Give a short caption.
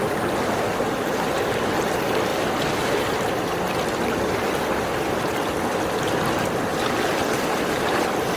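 Flowing water rushing steadily, like a stream or small cascade, an even wash of sound with no breaks.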